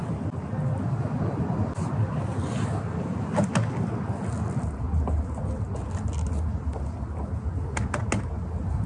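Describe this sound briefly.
Street traffic running steadily past.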